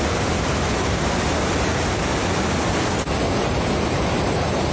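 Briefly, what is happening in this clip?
Muddy floodwater of a swollen river rushing over and around a low concrete bridge: a loud, steady rush of water.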